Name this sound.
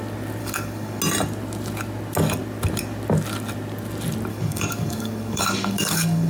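fork on plate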